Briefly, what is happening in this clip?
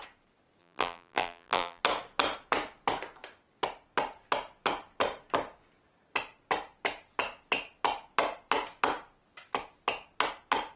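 Axe hewing a raw birch kuksa blank on a chopping block.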